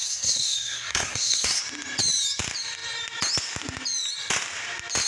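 Firecrackers going off in loud, irregular bangs, a couple to several a second, with shrill high swoops between the bangs.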